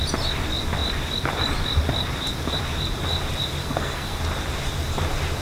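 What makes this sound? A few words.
cricket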